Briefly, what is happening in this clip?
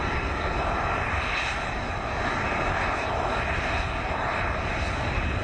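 Lockheed Martin F-35A Lightning II's Pratt & Whitney F135 turbofan running steadily at taxi power: a loud, even jet noise with a high whine held on a few steady tones.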